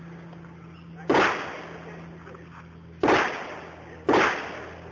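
Three pistol shots, spaced unevenly, each with a short ringing tail off the surrounding berms.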